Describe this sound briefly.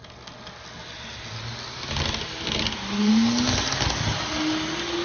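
Electric motor of a Kato N scale GE C44-9W model diesel locomotive running on its track.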